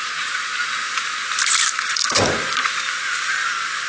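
A brief metallic jangle and clatter with a knock about halfway through, over a faint steady hiss.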